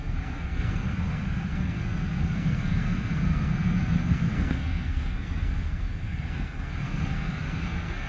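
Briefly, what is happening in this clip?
Wind rushing over the GoPro's microphone during paraglider flight: a steady low rumbling buffet.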